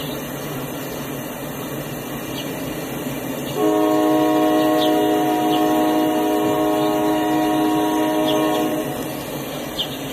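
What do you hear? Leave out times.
Locomotive horn sounding four blasts.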